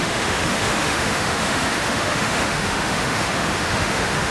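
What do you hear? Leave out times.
Steady rushing noise of fast-flowing river water.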